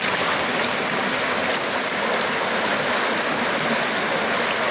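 A rocky creek rushing over riffles: a steady wash of running water.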